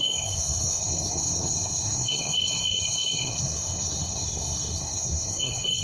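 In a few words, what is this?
bird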